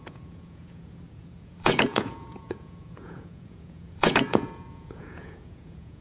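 Two shots from a Western Airguns Rattler .30 semi-automatic PCP air rifle firing 80-grain slugs, about two and a half seconds apart. Each is a sharp crack trailed by a few quick echoes.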